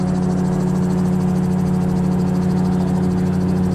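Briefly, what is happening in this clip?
Gyrocopter's turbocharged engine and pusher propeller droning steadily in flight, heard from the open cockpit with wind rush on the microphone.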